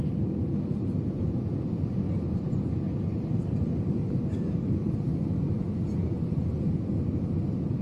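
Airliner cabin noise during the descent to land: a steady low rumble of the jet engines and rushing air, with a faint steady hum.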